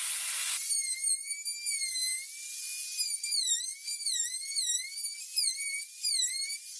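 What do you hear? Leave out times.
Several short bursts of a power tool.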